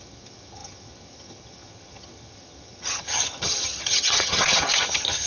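Pages of a hardcover picture book being turned and handled: quiet for the first half, then paper rustling and small clicks of the book being handled from about halfway in.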